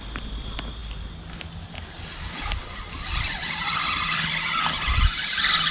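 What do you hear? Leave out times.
A spinning reel being cranked to retrieve a cast lure.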